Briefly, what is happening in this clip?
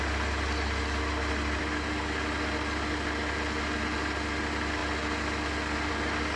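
Metal lathe running steadily with a motor hum and gear whine while a center drill in the tailstock chuck spots the center of a spinning metal workpiece.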